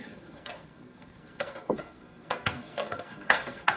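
Hard plastic parts of a Felix the Cat motion clock clicking and knocking as they are handled and fitted against a wall. The irregular clicks begin about one and a half seconds in.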